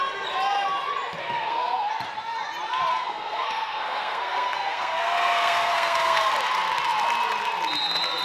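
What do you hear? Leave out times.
Live gym sound of a basketball game: a ball dribbling on a hardwood court, sneakers squeaking, and players and spectators calling out, with echo from the hall.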